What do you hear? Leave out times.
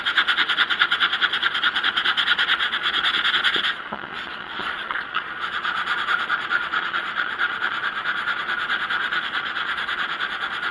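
Hand sanding with 220-grit sandpaper, rubbing wood filler smooth on a wooden radio cabinet's veneer.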